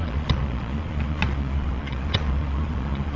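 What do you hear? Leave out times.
A football being juggled.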